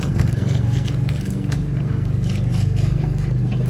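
A pit bull-type dog tearing at and chewing a whole raw chicken: scattered short clicks and scrapes. They sound over a steady low engine-like hum.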